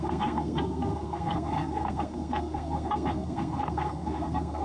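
A cloth wiping a whiteboard clean: an irregular run of faint rubbing and scraping strokes, several a second.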